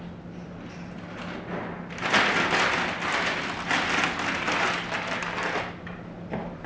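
Plastic spinach bag crinkling loudly as it is handled and folded shut, from about two seconds in until about six seconds. A single sharp knock near the end.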